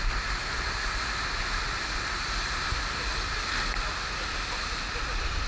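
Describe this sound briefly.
Steady rush of a FlowRider surf machine's sheet of water pouring up the ramp, with a few low thumps.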